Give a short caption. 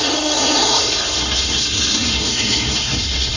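Union Pacific freight train passing a grade crossing.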